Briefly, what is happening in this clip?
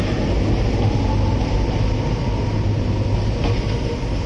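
Kobe Electric Railway 3000-series electric train pulling out of the station: low rumble of wheels on rail with a motor whine rising in pitch as it accelerates. It grows louder as the cars pass.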